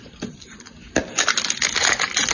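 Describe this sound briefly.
Foil wrapper of a Topps trading-card pack being torn open and crinkled: a few faint handling ticks.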